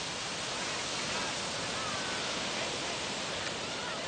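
Ocean surf breaking on a sandy beach: a steady rushing wash of waves. Faint distant voices rise above it a couple of times.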